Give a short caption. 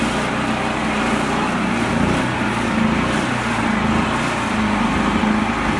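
Mini tractor's small engine running steadily without stopping.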